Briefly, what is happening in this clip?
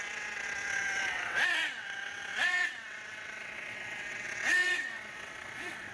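The .46 two-stroke nitro glow engine of an HPI Savage X RC monster truck, buzzing as it is driven in bursts during break-in. Its pitch climbs and falls away in long sweeps, broken by about a dozen short, sharp throttle blips.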